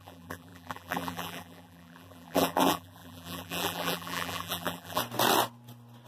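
Plastic bubble wrap being pulled and unwound off a wrapped object, crinkling and rustling in irregular bursts, loudest about two and a half seconds in and again near five and a half seconds in.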